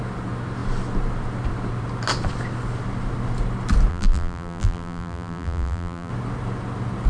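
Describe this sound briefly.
Typing on a computer keyboard.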